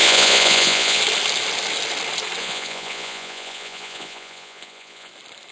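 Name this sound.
sizzling food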